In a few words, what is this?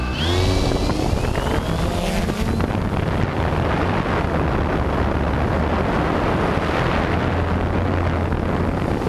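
drone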